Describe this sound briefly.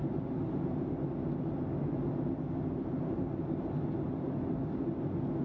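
Steady cabin noise inside a Ryanair Boeing 737-800 in flight on descent: the low, even rush of airflow and jet engines.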